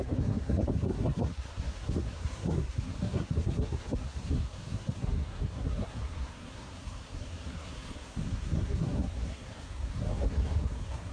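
Wind buffeting a phone's microphone in uneven gusts, a low rumble that comes and goes. It eases for a few seconds past the middle and picks up again.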